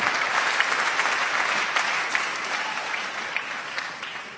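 A large audience in a hall applauding, the clapping slowly dying away.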